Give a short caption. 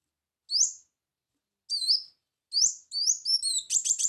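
Ruby-cheeked sunbird (kolibri muncang) singing: a few separate high, quick upward chirps.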